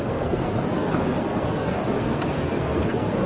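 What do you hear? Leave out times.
Shallow stream running over stones in a riffle, a steady rushing of water.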